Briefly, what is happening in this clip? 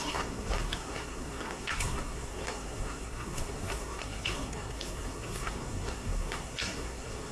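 Buttered shrimp being peeled by hand and chewed: crackling of the shells, with chewing and scattered sharp clicks and smacks throughout.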